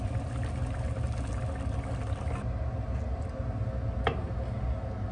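Milky fish and tofu soup simmering in a wok, with a steady low hum underneath and a metal ladle clinking once against the wok a little over halfway through.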